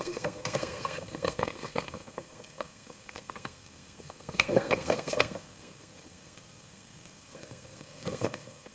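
A sheet of printer paper crackling and rustling as it is handled close to the microphone: a run of quick crackles, a louder cluster about halfway through, and a few more near the end.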